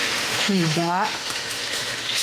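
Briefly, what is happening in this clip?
Chicken pieces sizzling and crackling as they fry in a hot pan, a steady spattering hiss with many small pops.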